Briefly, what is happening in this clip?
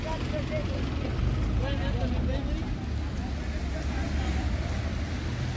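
Steady low rumble of street traffic: minibus and car engines running on a slushy road.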